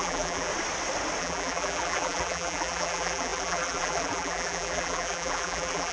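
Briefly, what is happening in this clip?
Small waterfall splashing into a rock pool.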